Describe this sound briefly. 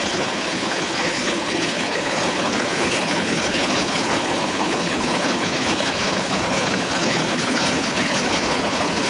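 Freight cars of a Union Pacific mixed freight train (tank cars, covered hoppers and boxcars) rolling past: steel wheels on the rails making a loud, steady rattle and rumble that does not let up.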